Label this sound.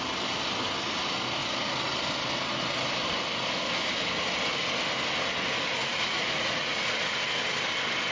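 engine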